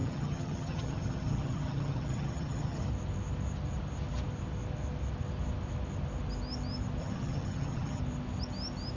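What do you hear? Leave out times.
Crickets chirping outdoors at dusk in a steady, fast-pulsing high trill, with a few short high chirps in twos and threes, over a steady low hum.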